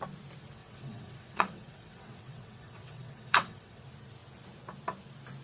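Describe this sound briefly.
Meat cleaver chopping raw chicken on a wooden cutting board.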